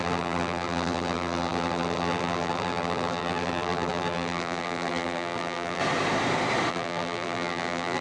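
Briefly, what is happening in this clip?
Cockpit noise of a Mudry CAP 10B in flight: its four-cylinder Lycoming engine and propeller running under a loud, steady rush.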